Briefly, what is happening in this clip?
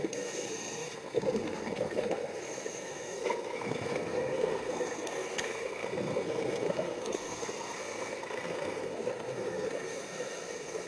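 Scuba diver's breathing through a regulator, heard through an underwater camera housing.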